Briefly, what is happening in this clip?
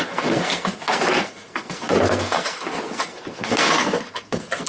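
Rummaging through boxes of old fishing gear: irregular clatter, knocks and rustling as plastic tackle boxes, rods and other tackle are shifted and searched.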